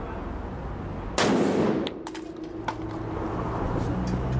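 A 2-litre plastic soda bottle bursting under air pressure from a hand pump: one sharp, loud bang about one and a half seconds in, followed by a few short clicks.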